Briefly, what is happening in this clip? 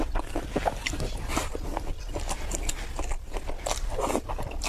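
Close-miked chewing and wet mouth sounds of a person eating braised green beans and meat, a rapid run of small clicks and smacks.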